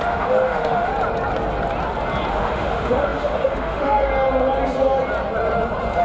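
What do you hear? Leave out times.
Engines of a pack of banger-racing vans running together.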